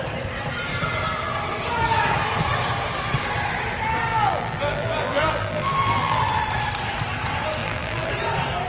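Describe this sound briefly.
A basketball bouncing on a hardwood gym floor during play, over continuous chatter and calls from players and spectators echoing in a large gym.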